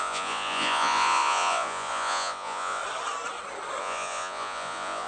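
A flock of hens clucking and calling continuously.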